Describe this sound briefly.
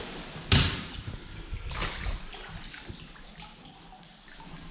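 Seawater sloshing and lapping in a sea cave around an inflatable dinghy.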